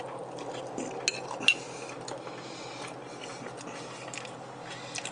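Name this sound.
fork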